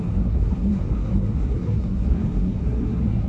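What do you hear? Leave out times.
Cabin noise of an Airbus A320neo taxiing in after landing, heard inside the cabin: a steady low rumble from the idling engines and rolling wheels, with a constant low hum over it.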